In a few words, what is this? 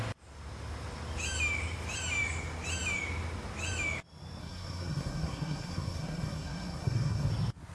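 bird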